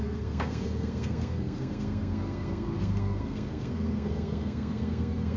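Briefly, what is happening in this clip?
City bus interior: steady low drone of the bus running, with scattered clicks and rattles.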